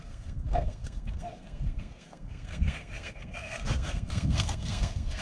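Knife slicing through a raw fish fillet and scraping along a plastic cutting board as the skin is cut away: a run of short rasping strokes that come thicker toward the end.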